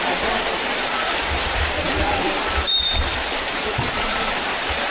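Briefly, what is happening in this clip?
Heavy rain falling steadily on a wet concrete court.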